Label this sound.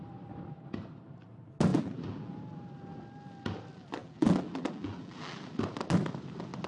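fireworks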